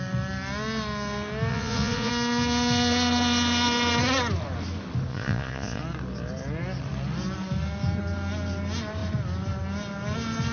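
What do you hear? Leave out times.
26cc gas RC speedboat's two-stroke engine running at high revs.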